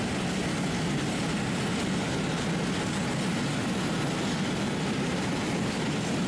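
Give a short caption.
Freight train of open-top gondola wagons rolling past: a steady, even rumble of steel wheels on the rails.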